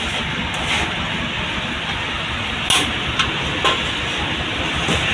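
Aluminium wok set down on a stove top: one sharp clank about halfway through, then two lighter knocks.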